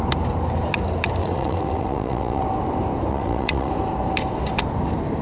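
A rock climber moving up a granite face: about six sharp, light clicks at irregular intervals as gear and hands knock against the rock, over a low steady rumble.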